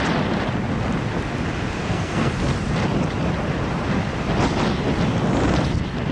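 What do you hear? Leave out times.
Heavy wind buffeting on the microphone of a handlebar-mounted camera on a moving bicycle, mixed with the hiss of tyres on wet asphalt. It is a loud, steady rush with no engine note, with a few brief stronger gusts.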